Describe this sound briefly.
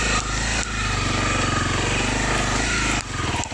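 Dirt bike engine running at low speed on a rough trail, with frequent short knocks and rattles over the bumps.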